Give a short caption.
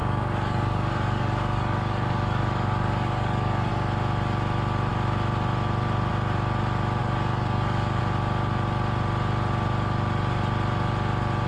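Kohler engine of a Toro LX460 lawn tractor running steadily, driving the belt and pulleys of its variable-speed transmission.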